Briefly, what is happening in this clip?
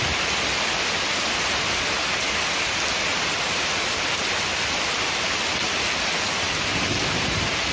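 Steady heavy rain pattering on garden plants and paved steps, a constant even hiss. A few soft low rumbles swell under it.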